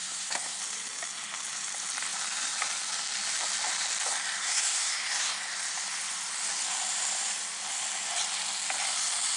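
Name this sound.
frying pan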